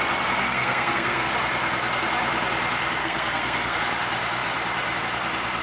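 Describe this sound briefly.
Narrow-gauge diesel locomotive's engine running at low speed, slowly fading as the locomotive draws away.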